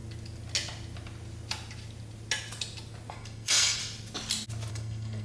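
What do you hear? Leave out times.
Blind rivets being pulled through aluminium engine baffle seal, each setting with a sharp snap as the mandrel breaks.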